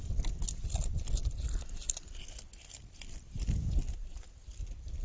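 Uneven low rumble of handling on a phone microphone held right against a goat, with faint scuffs and small clicks as the goat moves about.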